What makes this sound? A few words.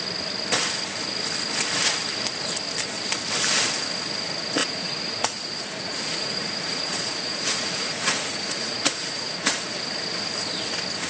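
insect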